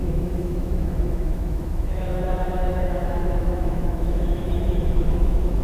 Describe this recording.
some women (italian?) praying in the empty church. recorded june 4, 2008. - project: "hasenbrot - a private sound diary"